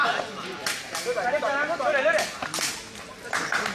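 Several sharp cracks of a sepak takraw ball being kicked in play, with shouting voices between them.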